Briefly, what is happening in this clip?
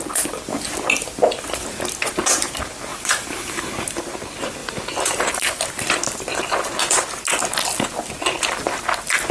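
Close-up eating sounds of two people eating fufu and okro stew with fish by hand: wet chewing, biting and mouth smacks as many short, irregular clicks.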